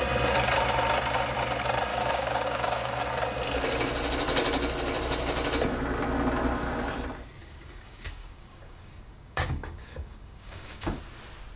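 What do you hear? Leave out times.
Benchtop drill press running and boring through a wooden strip.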